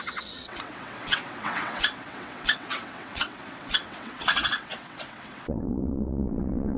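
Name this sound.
lion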